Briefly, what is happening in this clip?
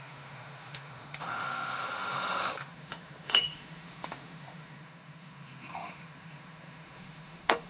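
Sharp metal clinks and knocks of camp cookware being handled, among them an aluminium moka pot.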